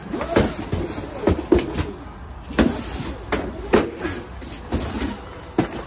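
A stick striking a hanging cardboard-and-paper llama piñata: about ten irregular knocks, a few of them louder than the rest.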